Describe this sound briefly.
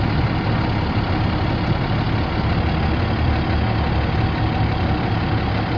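International DT466 7.6-litre inline-six diesel engine of a medium-duty truck idling steadily.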